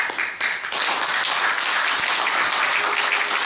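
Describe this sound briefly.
The last low held notes of the accompaniment fade out.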